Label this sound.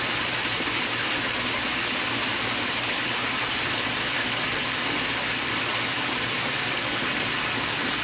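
background noise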